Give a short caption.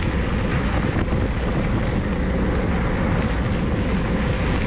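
Steady wind rushing over the microphone while a mountain bike is ridden at race speed, with even, unbroken road noise.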